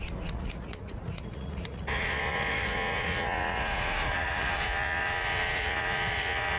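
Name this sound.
hair clippers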